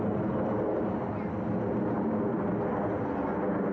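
Loud, steady jet engine noise from USAF Thunderbirds F-16 Fighting Falcons flying the air show.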